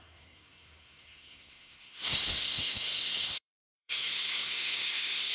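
Stovetop pressure cooker venting steam through its weight valve: a loud hiss starts about two seconds in, with a few low knocks as the weight lifts. The hiss breaks off briefly near the middle, then continues. This is the cooker's whistle, the sign that it has come up to pressure.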